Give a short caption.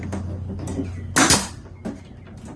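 Pneumatic brad nailer firing nails to fix pine face-frame strips to a plywood cabinet.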